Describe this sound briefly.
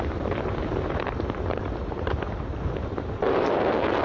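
Wind buffeting the microphone and road noise from a car driving, in loud stretches whose level jumps up and down abruptly several times.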